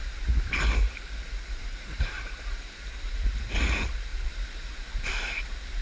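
Water sloshing and splashing against a waterproof action camera held at the surface of a pool, over a steady low rumble. Three louder splashes come a second or two apart.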